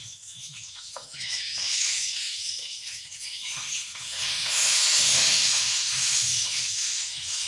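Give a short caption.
Battered, pre-boiled chicken pieces deep-frying in hot oil, sizzling steadily and swelling louder several times as the pieces are moved with tongs. The chicken is being crisped and browned on the outside.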